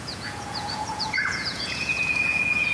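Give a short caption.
Several wild birds singing at once: a fast run of high chirps goes on throughout.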